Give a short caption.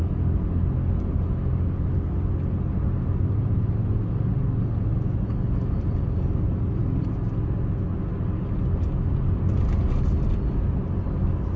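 Steady road noise of a car cruising on a concrete expressway, heard from inside the cabin: a continuous low rumble of tyres and engine.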